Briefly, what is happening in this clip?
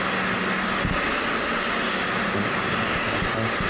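Gravity-feed spray gun hissing steadily as compressed air atomises paint onto a car panel, over a steady low hum from the spray booth, with a few faint knocks.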